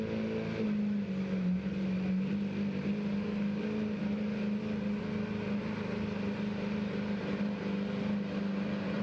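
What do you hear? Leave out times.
Chevrolet Silverado pickup's Duramax V8 diesel at high revs under full load, pulling a weight-transfer sled.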